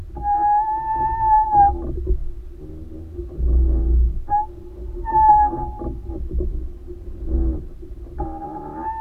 Utena, Lithuania, tree that plays
I have named this pine tree "a cello". Avantgarde, with SunnO))) overtones...contact mics recording.
4 March 2021, 16:50